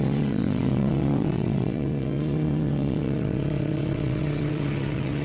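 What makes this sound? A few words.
vehicle engine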